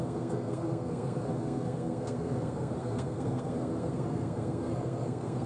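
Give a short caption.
Turboprop airliner's engine and propeller droning steadily, heard inside the cabin beside the engine while the aircraft is on the ground.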